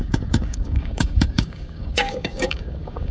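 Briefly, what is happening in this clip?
A series of sharp knocks.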